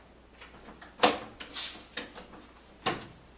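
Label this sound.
door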